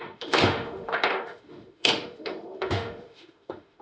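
Table football in play: the ball and the players' rods and figures knock against each other and the table walls, a string of sharp knocks about two a second, each with a short ring.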